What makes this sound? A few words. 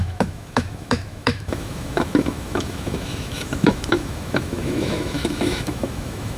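wood chopping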